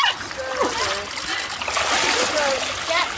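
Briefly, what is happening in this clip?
Legs wading through knee-deep muddy stream water, splashing with each stride.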